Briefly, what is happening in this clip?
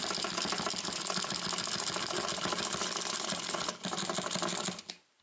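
A handheld electric milk frother whisking milk in a glass mug.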